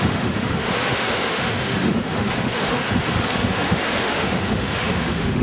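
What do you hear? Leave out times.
Sea surf washing in on the shore, with wind buffeting the microphone.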